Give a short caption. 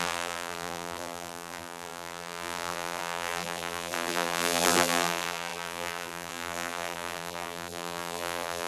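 Sea water washing along the hull of a sailing yacht under sail with its engine off, mixed with wind on the microphone. The rush swells and fades.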